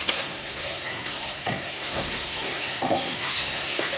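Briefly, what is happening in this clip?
Spatula stirring and scraping in a nonstick frying pan of simmering milk: scattered light scrapes and taps over a steady hiss.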